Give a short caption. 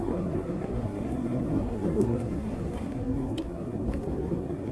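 Thunderstorm: steady rain with rolling thunder.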